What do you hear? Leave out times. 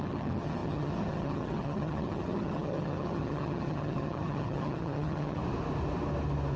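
Trensurb electric commuter train heard from inside the car: a steady rumble of wheels on the track, with the traction motors' whine slowly falling in pitch as the train slows.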